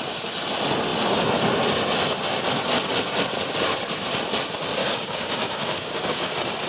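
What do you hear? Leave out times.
Small ground fountain firework spraying sparks with a steady hiss.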